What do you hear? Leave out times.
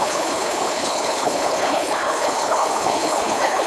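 MTR metro train heard from inside the car as it pulls away and runs through the tunnel.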